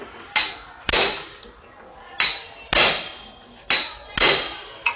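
A hammer strikes a hand impact screwdriver six times, in three pairs of sharp metallic blows about half a second apart, each with a short ring. The blows are driving the impact driver to break loose a screw on a motorcycle engine's aluminium plate.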